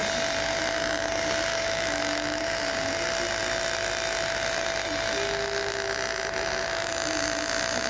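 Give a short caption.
MIG/MAG welding arc from a Fronius welder burning continuously on a steel pipe root run, a steady crackling hiss with a thin steady whine running through it. The welder is weaving the wire across a wide root gap of about 3 mm so that it fills without blowing through.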